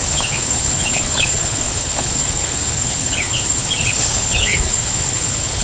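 Nova Scotia Duck Tolling Retriever puppy chewing on a freshly killed squirrel, with a few soft crunches and thumps in the second half over a steady low outdoor rumble. Small birds chirp in short, falling notes near the start and again about halfway through.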